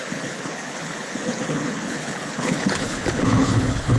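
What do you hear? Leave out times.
Shallow mountain stream running over rocks, a steady rushing of water.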